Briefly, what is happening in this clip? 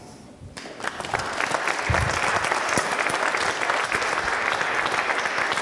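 Audience applauding: a few first claps.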